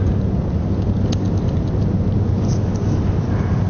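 A few scattered laptop keystrokes clicking over a steady low room rumble, as a line is typed into a document.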